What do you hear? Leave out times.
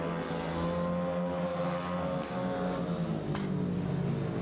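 Speedway motorcycles' single-cylinder 500cc methanol-burning engines running, their pitch rising and falling as the throttles are worked.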